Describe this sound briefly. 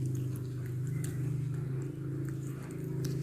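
Baby monkey biting and chewing cucumber, with short crunchy clicks scattered through, over a steady low hum.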